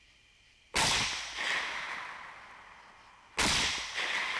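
Two rifle shots about two and a half seconds apart, each followed by a softer second report about half a second later and a long fading tail.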